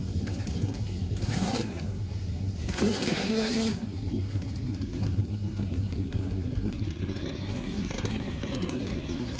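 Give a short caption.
Motor vehicle engines running: a steady low drone with a few brief louder surges.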